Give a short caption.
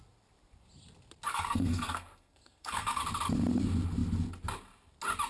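A motorcycle being started: a few faint clicks, two short bursts of the starter cranking.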